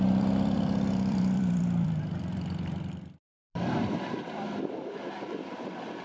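Classic Volkswagen Beetle's air-cooled flat-four engine running as the car drives slowly past, its note rising slightly then falling away. After a sudden break, a second car's engine runs at low speed as it rolls up.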